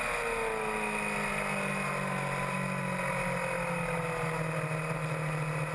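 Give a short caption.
Suzuki GSX-R750 K6 inline-four sport bike engine heard from on board at racing speed. Its pitch climbs and drops again and again as the rider accelerates, shifts and backs off through the corners.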